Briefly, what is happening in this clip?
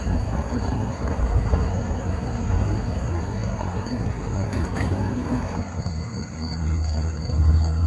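Approaching diesel train at a grade crossing.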